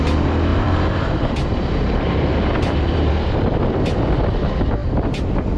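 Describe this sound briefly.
Motorcycle engine running steadily while riding, under a continuous rush of air noise.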